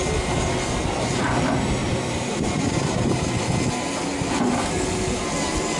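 Steady engine-shed background noise with a few light knocks, the loudest about four seconds in, as a fitter handles the sheet-metal cladding over a steam locomotive's steam pipe.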